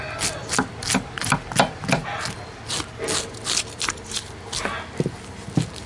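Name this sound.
fish scaler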